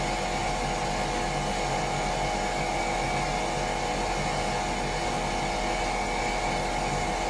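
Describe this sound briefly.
Power sander running steadily on the bilge surface, a constant whine with no pauses.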